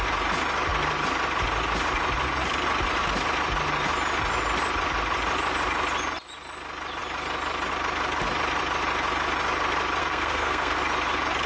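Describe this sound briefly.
Tractor engine running steadily.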